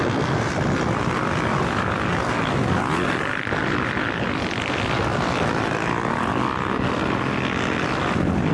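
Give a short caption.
Several enduro motorcycles running across sand dunes: an overlapping engine drone that keeps rising and falling in pitch as the bikes rev.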